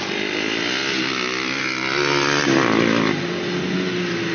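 Modified mud truck engine revving, its pitch rising over about two seconds. Near the end it gives way to a truck engine running at a steady pitch.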